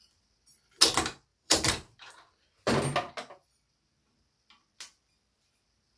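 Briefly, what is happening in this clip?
Knocks and clatter of tools and machine parts being handled during racket stringing.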